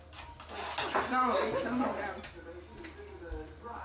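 A boy's voice talking briefly, strongest in the first half, with a few faint clicks of items being handled on a kitchen counter.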